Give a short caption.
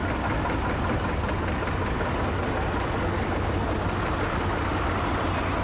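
Vintage farm tractors drive past one after another at low speed, their engines running steadily with a rapid, even beat of firing strokes.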